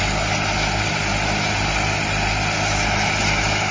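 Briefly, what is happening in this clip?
Mahindra Arjun 555 DI tractor's diesel engine running steadily under load, driving an NVT multicrop thresher that hums as it threshes crop fed in by hand.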